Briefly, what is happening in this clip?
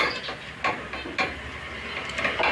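Socket tool turning a scooter's starter bendix bolt loose. It makes a string of sharp metallic clicks and clinks at irregular intervals.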